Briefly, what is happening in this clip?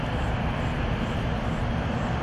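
Twin GE90 turbofan engines of a Qatar Airways Boeing 777-200LR at takeoff thrust during the takeoff roll, a loud, steady jet noise.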